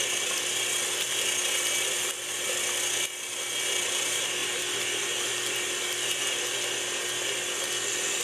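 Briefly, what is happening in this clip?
KitchenAid tilt-head stand mixer's motor running steadily, its flat beater mixing thick banana bread batter in a steel bowl.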